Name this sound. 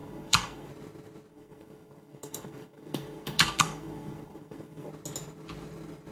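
computer keyboard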